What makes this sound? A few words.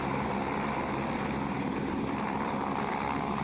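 helicopter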